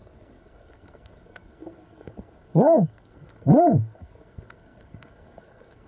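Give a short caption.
Underwater ambience heard through a submerged camera: a steady muffled hiss with scattered faint clicks.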